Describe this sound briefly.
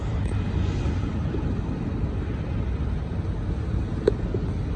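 Norfolk Southern diesel locomotive running as it moves slowly through the yard, a steady low rumble.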